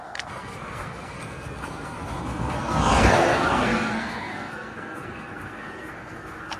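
A large truck passing close by on the highway, its tyre and engine noise swelling to a peak about three seconds in and then fading away. Faint scattered clicks run underneath.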